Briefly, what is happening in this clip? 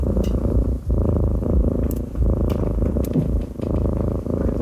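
Domestic kittens purring: a continuous low rumble that swells and eases in level.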